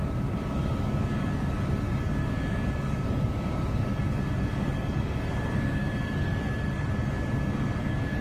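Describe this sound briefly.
Aircraft engine noise heard from inside the cabin: a steady deep drone with a thin, constant high whine over it.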